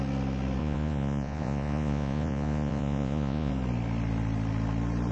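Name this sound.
tractor engine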